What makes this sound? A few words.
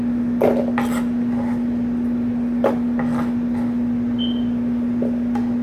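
knife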